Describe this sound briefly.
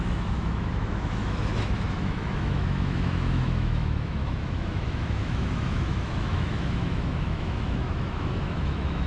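Steady traffic noise from cars passing on a multi-lane city road.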